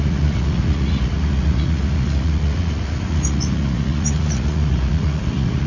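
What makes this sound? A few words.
goldfinch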